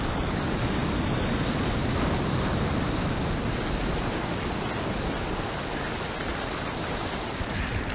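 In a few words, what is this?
ocean surf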